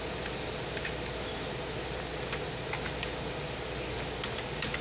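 About six sharp, scattered clicks from a computer mouse and keyboard during spreadsheet work, over a faint steady hum of background noise.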